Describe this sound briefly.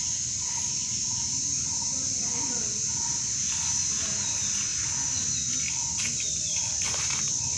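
Crickets trilling steadily, a continuous high-pitched chirr.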